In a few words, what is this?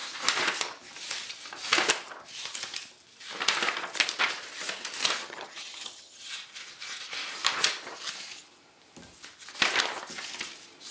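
paper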